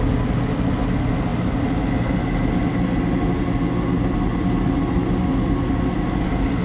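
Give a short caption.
Intertherm mid-efficiency gas furnace running steadily after start-up with its burners lit: a continuous low hum from the inducer fan and burners, with a faint steady high whine.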